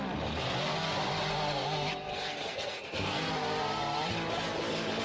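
Stihl 500i fuel-injected two-stroke chainsaw revving and cutting a felled tree trunk, its pitch rising and falling. The engine drops back briefly about one and a half seconds in, then revs up again.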